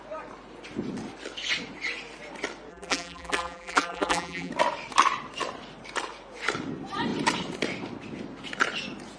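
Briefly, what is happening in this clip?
Pickleball rally.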